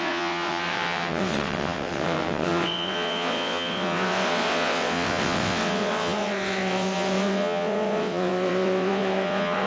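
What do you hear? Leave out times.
Racing car engines at full throttle on a hill-climb course. The revs climb and drop again and again through gear changes as the cars pass one after another.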